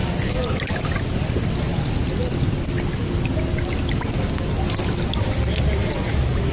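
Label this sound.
water splashing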